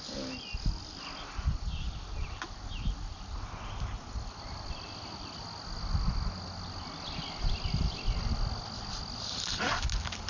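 A steady high-pitched insect trill that breaks off about a second in and starts again about four and a half seconds in, over irregular low thumps and rumble. A short sharp rising sound comes about ten seconds in.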